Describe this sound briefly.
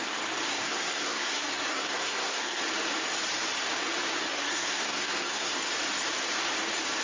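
Vacuum cleaner running steadily, its hose nozzle sucking up rolled oats and small grains, which rattle and crackle as they are drawn into the hose.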